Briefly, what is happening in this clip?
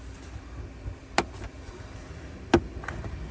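Plastic push-type retaining clips on an engine-bay upper cover clicking as their centres are pressed down to release them.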